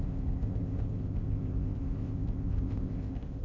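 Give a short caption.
Van cab noise while driving a gravel road: a steady low rumble of engine and tyres, with scattered small ticks of gravel striking the body.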